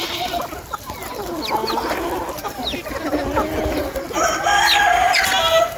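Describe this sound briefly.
Flock of native country chickens clucking and calling.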